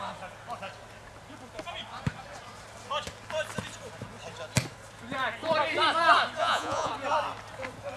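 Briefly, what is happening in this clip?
Footballers shouting and calling to each other during play, in several loud bursts, with a few sharp thuds of a football being kicked.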